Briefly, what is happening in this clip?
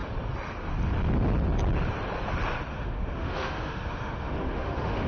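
Heavy wind buffeting the microphone on a sailboat under way, over water rushing and splashing, with short sharper splashes scattered throughout.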